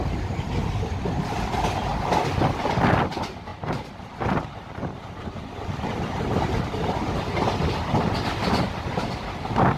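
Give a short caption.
Passenger train coach running along the track, heard from an open window: steady rolling noise from the wheels on the rails, broken by irregular loud clacks, with wind rushing past.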